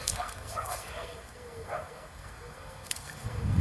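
A dog whining faintly in a few short, pitched calls, with a low rumble building near the end.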